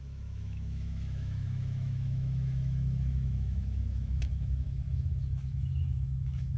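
Steady low rumble, with a few faint clicks of a plastic spray-bottle cap being handled, about halfway through and near the end.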